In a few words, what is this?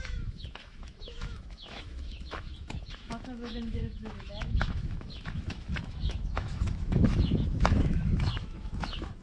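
goat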